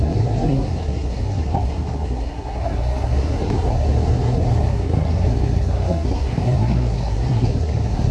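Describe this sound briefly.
Twin-cylinder adventure motorcycle engine running as the bike rides through a flooded, muddy dirt track.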